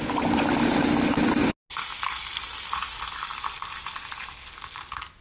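Food cooking, bubbling and crackling in a pot or pan. It comes in two edited cuts with a short silent gap between them, and the second cut is quieter and thinner. Near the end a low, pitched sound swells in.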